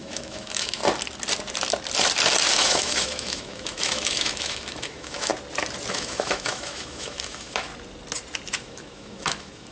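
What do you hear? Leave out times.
Clear plastic bag crinkling and rustling as it is handled, together with a paper manual being drawn out of it. The rustles come irregularly.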